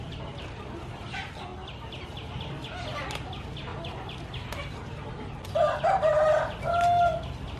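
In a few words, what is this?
rooster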